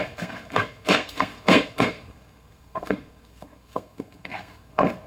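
A small knife cutting peeled apples held in the hand, the pieces dropping into a bowl. A quick run of sharp crunches and clicks comes in the first two seconds, then sparser, quieter ones.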